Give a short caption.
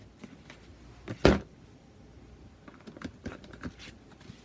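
Painting tools being handled on a hard work table.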